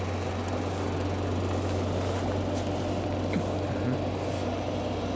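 Steady low drone of diesel truck engines running, with a couple of faint short sounds about three and a half seconds in.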